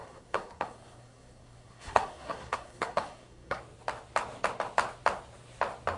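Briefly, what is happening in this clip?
Chalk on a blackboard as a line is written.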